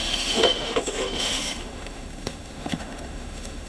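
Metal pizza turning peel scraping across the stone floor of an Ooni Koda 12 pizza oven as the pizza is turned. There are two short rasping strokes in the first two seconds, then a few light ticks.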